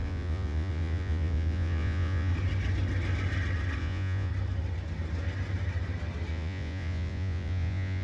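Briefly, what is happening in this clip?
Amtrak P42DC diesel locomotive running under power as its passenger train pulls away, a steady low engine rumble together with the rolling of the passenger cars.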